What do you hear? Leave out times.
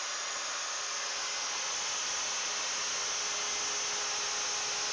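Wood router on a homemade router lathe running at speed with a steady high whine and a constant rush of cutting noise as it cuts a spiral groove into a turning wooden blank.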